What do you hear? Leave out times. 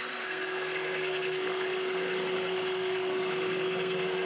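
Electric drill (Craftsman) turning a homemade line-boring bar, running steadily with a constant whine while the cutter takes rough cuts in a weld-built-up cast-iron bearing bore of a windmill head.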